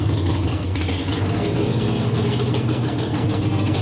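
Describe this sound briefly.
Harley-Davidson Sportster Iron 883's air-cooled 883 cc V-twin running steadily at low revs as the bike is ridden slowly.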